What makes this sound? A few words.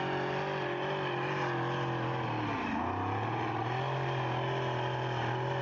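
tractor engine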